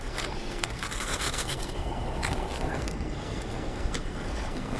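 Scattered small clicks and scrapes of hands handling a plastic packet of weedless fishing hooks, over a steady low background rumble.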